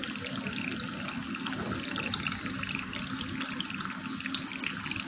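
Water trickling steadily from a small cement fountain bowl into a lower bowl of pebbles, faint.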